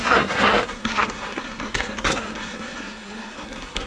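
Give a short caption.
Mountain bike rolling fast over a dry, rocky dirt trail: tyres crunching on loose, gravelly soil, with irregular knocks and rattles as the bike hits rocks and bumps.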